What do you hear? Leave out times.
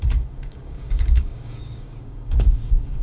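Computer keyboard keystrokes and mouse clicks.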